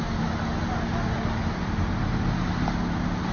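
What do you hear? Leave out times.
Steady low rumble of road traffic with a faint hum, heard outdoors through a phone microphone.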